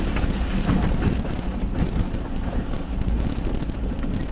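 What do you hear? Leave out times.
Nissan Titan pickup creeping through shallow flowing water and rocks, heard from inside the cab: a steady low engine hum under the wash of tires moving through water and gravel.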